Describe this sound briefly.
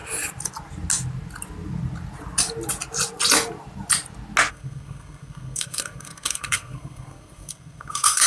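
Crab shell being cracked and pulled apart by hand and eaten, with irregular sharp cracks and chewing.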